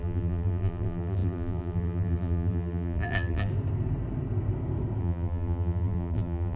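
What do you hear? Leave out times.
Glassware clinking: a glass flask knocks a few times against a glass jar as blue nitric acid solution is poured into it, over a steady low rumble of lab equipment running.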